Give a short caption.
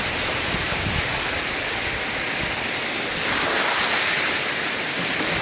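Ocean surf.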